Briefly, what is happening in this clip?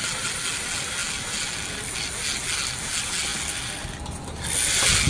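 Fire crackling and hissing as a plastic toy RC car burns.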